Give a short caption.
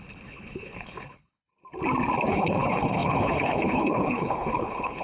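Scuba diver's regulator breathing underwater: a short hiss on each inhale.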